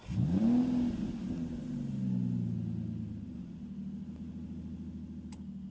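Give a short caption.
A car engine starting.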